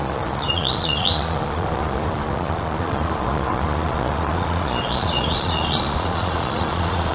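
A songbird sings a short phrase of quick rising-and-falling notes twice, about four seconds apart, over a steady low outdoor background rumble.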